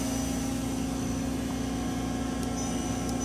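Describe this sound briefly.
Daewoo Puma TT2000SY CNC lathe spindle running steadily at about 1100 RPM: an even whir with a constant low hum and a high-pitched whine.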